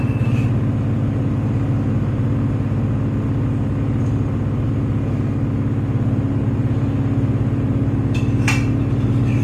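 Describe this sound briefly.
A spoon clinking and scraping against a small bowl while dishing out a creamy topping.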